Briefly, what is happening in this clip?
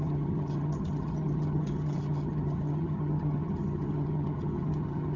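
Boeing 737-900 cabin noise while taxiing: the engines run at low power with a steady drone and a strong constant low hum. A few faint clicks can be heard.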